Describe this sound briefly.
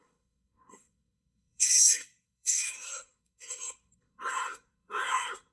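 A cat meowing again and again: a few short, rough calls.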